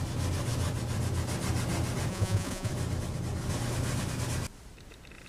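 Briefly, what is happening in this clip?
Steel wool scrubbed back and forth over a charcoal-sprayed fish replica, a continuous scratchy rasp in quick strokes, to bring out the scale detail and fin rays.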